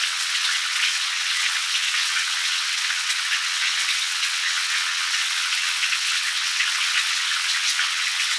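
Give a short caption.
Steady rain pattering and hissing.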